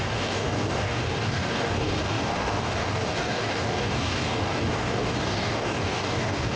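Baader fish-processing machine and its conveyor running, a steady mechanical din.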